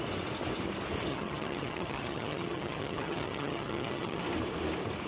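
Philippine tricycle, a motorcycle with a sidecar, riding steadily along a concrete road: continuous engine and road noise without a break.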